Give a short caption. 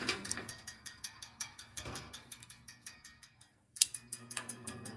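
Small Deco Breeze turtle figurine fan running with a fast, even metallic ticking rattle from its wire-and-metal body.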